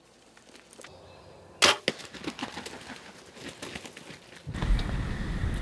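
A bow shot at a wild turkey: one sharp crack about two seconds in, followed by scattered small thumps and rustles as the shot turkey flops on the ground. A steady low rumble starts near the end.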